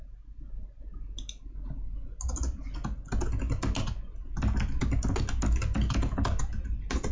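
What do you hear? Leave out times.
Typing on a computer keyboard.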